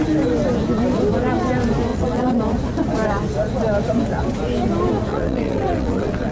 l'isle sur la sorgue, quai rouge de l' isle, market - l'isle sur la sorgue, quai rouge de l'isle, market
On the weekly market at L'Isle Sur la Sorgue nearby one of the Sorgue river channels. Market stands and vistors passing by on the narrow road.
international village scapes - topographic field recordings and social ambiences